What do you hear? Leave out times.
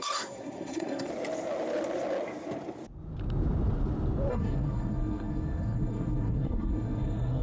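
Road and engine noise of cars driving, heard from inside the cabin on dashcams.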